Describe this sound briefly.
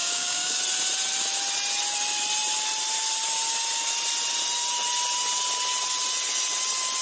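Zipline trolley's pulley wheels running along the steel cable.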